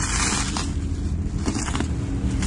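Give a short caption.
Plastic courier bag and bubble wrap crinkling in irregular rustles as a parcel is pulled open by hand.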